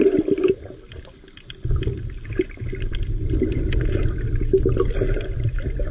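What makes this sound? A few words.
water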